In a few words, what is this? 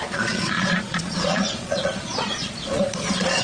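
chicken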